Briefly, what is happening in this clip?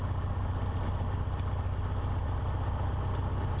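1981 Cessna 152's four-cylinder Lycoming O-235 engine idling steadily, its propeller turning slowly, as the plane rolls along the runway after landing.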